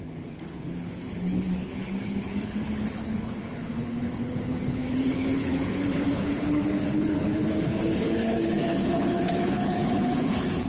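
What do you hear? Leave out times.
Electric SBB Re 460 locomotive pushing a double-deck passenger train away from the platform. The whine of its traction drive climbs steadily in pitch as the train accelerates, over a rumble of wheels on rails.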